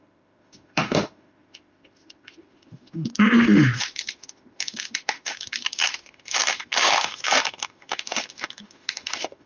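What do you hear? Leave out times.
A foil trading-card pack is torn open and its wrapper crinkled.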